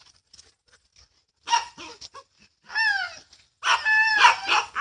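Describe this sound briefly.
Husky yipping and whining in high calls whose pitch bends up and down.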